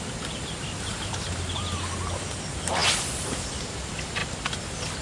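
A fishing rod swished through the air in a cast, one short whoosh about three seconds in, over faint chirps of birds.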